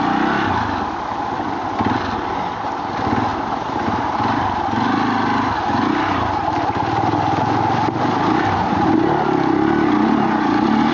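Dirt bike engine running as it is ridden over rough off-road ground, the engine note swelling and easing with the throttle.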